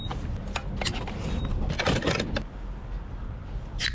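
Gas pump fuelling sounds: a short beep as the fuel grade button is pressed, then several clicks and knocks of handling the pump and nozzle, over a steady low rumble. About four seconds in, a sharp crack as the tab of an aluminium soda can is pulled open.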